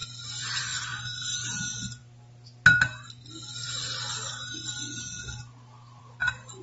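Buck 119 blade drawn in long strokes across a soft Arkansas sharpening stone. Two steel-on-stone strokes of about two to three seconds each, each begun with a light click as the blade is set down, and a third stroke starting near the end.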